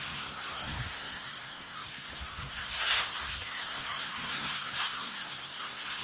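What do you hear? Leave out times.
Rustling of dry leaves and debris, with a few dull knocks, as a collapsed pole-and-tarp shelter is cleared by hand. A steady high-pitched hiss runs underneath.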